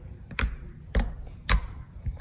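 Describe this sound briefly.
A hand pressing, squishing and folding a thick white slime, just softened with hair gel, on a tabletop.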